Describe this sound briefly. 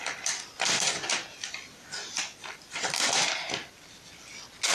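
Scissors snipping through paper, with the paper rustling and crackling as it is handled: an irregular run of sharp snips and rustles, several of them louder.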